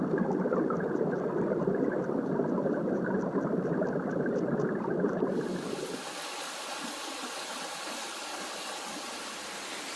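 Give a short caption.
Mountain stream running over rocks, a steady rush of water.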